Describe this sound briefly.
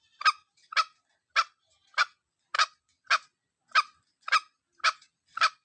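Green junglefowl lure recording.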